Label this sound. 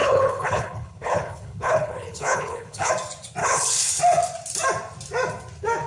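dog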